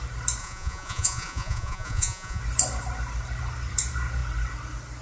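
Computer mouse clicking: about five sharp, single clicks at irregular intervals, over a faint low steady hum.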